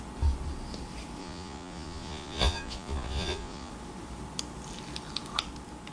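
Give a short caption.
Metal cookie scoop scraping and clinking in a glass mixing bowl, with scattered sharp clicks and knocks from its spring-loaded release and from dough balls set down on a baking tray.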